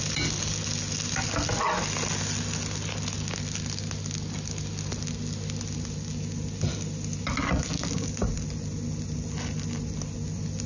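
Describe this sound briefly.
Egg omelette with onion and tomato sizzling in a frying pan, with a metal spatula scraping and clicking against the pan.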